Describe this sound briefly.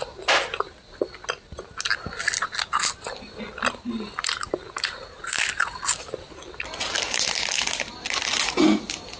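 Close-miked eating sounds: crunchy bites and chewing.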